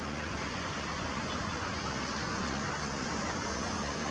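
Steady, even rumble and hiss of outdoor background noise, with no distinct events.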